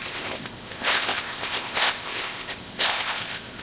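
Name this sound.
footsteps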